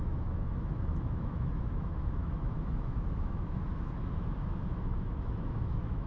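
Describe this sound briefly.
Steady road and tyre rumble heard inside the cabin of a 2024 Range Rover Evoque cruising at motorway speed, with a low hum from its 2.0-litre four-cylinder petrol engine.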